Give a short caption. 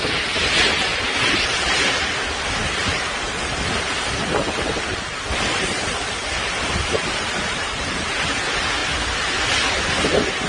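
Super typhoon wind and driving rain.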